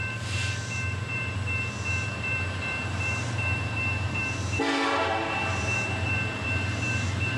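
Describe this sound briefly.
Air horn of a BNSF SD70ACe diesel locomotive leading a coal train, sounding a series of long and short blasts as it approaches, over the steady rumble of the locomotives.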